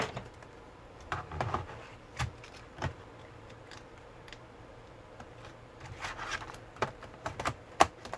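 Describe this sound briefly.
Scattered clicks, taps and rattles of plastic and metal laptop parts being handled as a Dell Inspiron keyboard is fitted into its palmrest.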